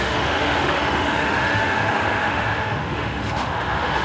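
Steady outdoor background noise with a low rumble, and a few faint clicks about three and a half seconds in.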